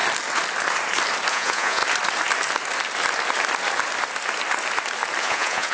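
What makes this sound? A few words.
applause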